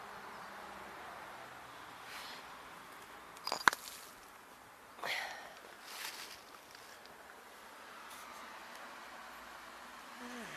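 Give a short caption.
Footsteps on fallen leaves and loose stone rubble, with scattered clicks and knocks.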